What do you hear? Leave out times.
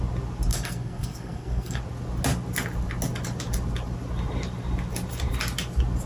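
Small laser-cut wooden kit pieces being handled and pressed together: irregular light clicks and taps.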